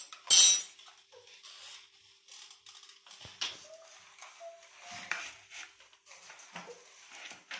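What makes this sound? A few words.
mixing spoon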